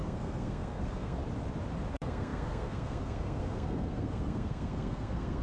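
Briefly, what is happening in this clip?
Steady wind and road noise of a car driving along a highway at speed, with wind buffeting the microphone.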